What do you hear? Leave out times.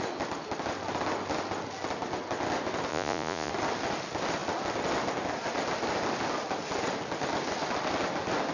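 Fireworks going off in a dense, unbroken crackle of rapid small bangs.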